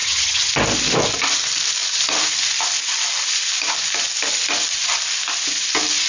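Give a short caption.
Finely chopped onions sizzling in hot sunflower oil over high heat, with a wooden spatula scraping and clicking against the pan as they are stirred.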